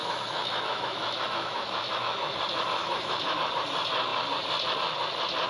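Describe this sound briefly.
Model steam locomotive running along the layout track close by: a steady, fast mechanical rattle.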